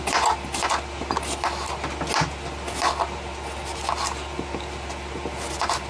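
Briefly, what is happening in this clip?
Kitchen knife slicing a cucumber into rounds on a cutting board.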